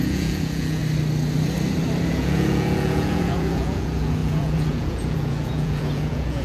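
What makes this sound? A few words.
vehicle engine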